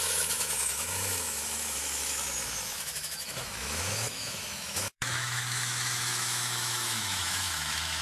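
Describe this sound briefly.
Ford 8700 tractor's diesel engine pulling a sled under heavy load, running steadily with a high whine above it.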